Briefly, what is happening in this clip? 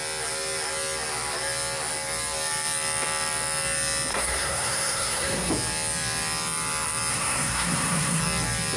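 Corded electric dog clippers running steadily as they shave a dog's coat, their buzz wavering in pitch now and then as the blade works through the hair. A few sharp clicks come in the later part.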